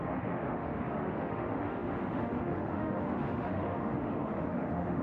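Jet airliner taking off, its engines at takeoff power making a steady, unbroken rushing noise.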